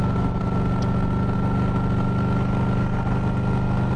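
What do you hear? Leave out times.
Yamaha motorcycle engine running steadily under way, its note creeping up as it accelerates onto the highway.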